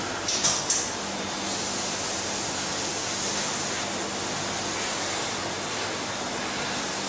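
ProArc ReaLaser CO2 laser cutting machine at work on sheet steel: a steady rushing hiss with a low hum beneath it, broken by two short sharp hisses about half a second in. The hum drops out near the end.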